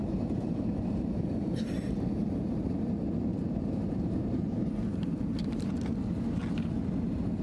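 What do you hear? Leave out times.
Airliner cabin noise in flight: a steady low rumble of jet engines and rushing air that does not change.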